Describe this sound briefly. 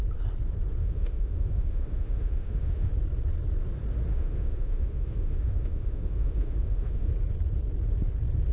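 Wind buffeting the camera microphone: a loud, steady low rumble, with open sea behind it.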